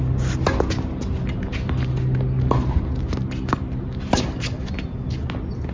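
Tennis rally on a hard court: three sharp pops of a racket hitting the ball about two seconds apart, two of them loud and one fainter, with softer ticks of ball bounces and footsteps between.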